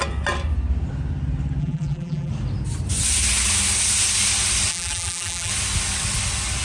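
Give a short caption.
Several metal utensil knocks and clinks against a cooking pot.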